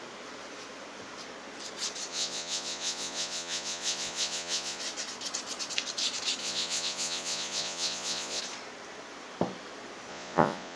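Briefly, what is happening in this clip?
Sandpaper rubbed by hand over a painted part in rapid back-and-forth strokes, in three long spells with short pauses between, sanding the surface down before spray painting.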